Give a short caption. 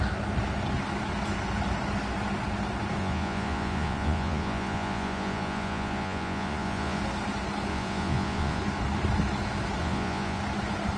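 A vehicle engine idling steadily with a constant low hum.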